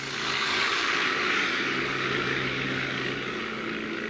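Vibratory case tumbler running, rifle brass cases and granular cleaning media churning in its bowl with a steady rattling hiss over a low motor hum.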